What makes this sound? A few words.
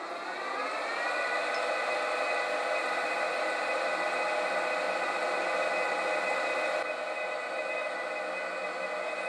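lathe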